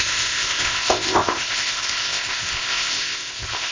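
Pork strips and sliced marinated champignons sizzling in oil in a hot frying pan, stirred with a spatula, with a couple of brief sharper sounds about a second in.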